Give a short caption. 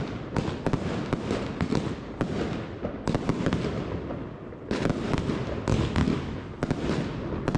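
Aerial fireworks bursting overhead in a rapid stream of sharp bangs, with a few brief thinner spells.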